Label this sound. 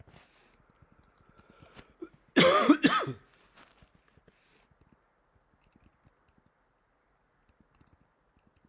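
cough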